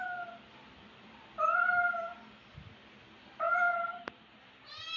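Domestic cat meowing: three short meows about two seconds apart, then a longer, drawn-out meow near the end.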